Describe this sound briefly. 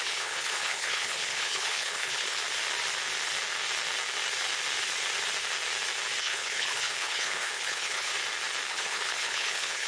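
Steady hiss of a hose's water jet spraying over an Asian elephant's wet body.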